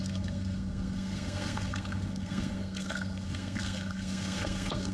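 Landing net dipped into lake water, splashing and dripping, with light knocks of handling and one sharper click near the end, over a steady low hum.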